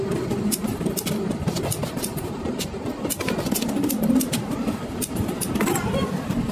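Thin lead battery plates clicking and clattering against each other as a stack of them is handled and squared up, in quick irregular clicks, with one louder knock about five and a half seconds in.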